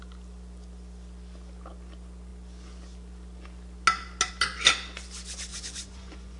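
A metal fork set down on a ceramic plate: a few sharp clinks about four to four and a half seconds in, then a quick rattle of lighter ticks as it settles. A steady low hum runs underneath.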